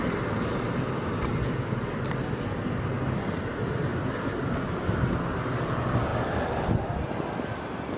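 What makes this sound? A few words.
road traffic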